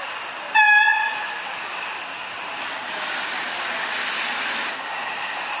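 Steam locomotive No. 461 gives one short whistle blast about half a second in, then rolls slowly into the platform with a steady hiss and rumble. A thin, high, steady whine joins the noise about halfway through.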